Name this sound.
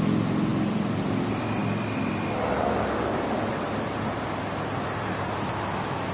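crickets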